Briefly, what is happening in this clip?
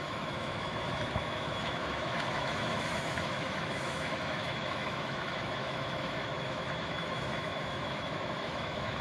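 Semi-truck engine running steadily.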